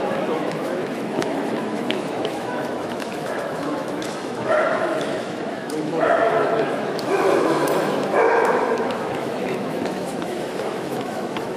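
A dog barking four times in quick succession about halfway through, each call under a second long, over steady crowd chatter.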